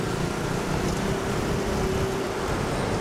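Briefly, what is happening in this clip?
Road traffic at a junction: a minivan, motor scooters and an SUV driving past, their engines and tyres making a steady loud rush with engine hums coming and going.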